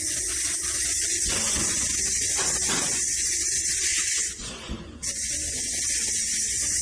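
Steady hiss of compressed gas flowing through a gas lift valve test bench while the valve is held under test pressure. The hiss cuts out for about half a second near the middle, then resumes.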